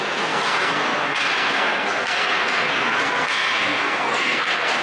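Ice hockey play on the rink: skates scraping the ice, with sharp knocks and clacks of sticks on the puck and ice about once a second, over a background of voices in the arena.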